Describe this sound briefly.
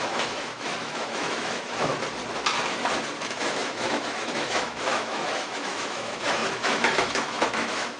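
Inflated latex 260 twisting balloons rubbing against each other and against the hands as a balloon bouquet is handled and adjusted.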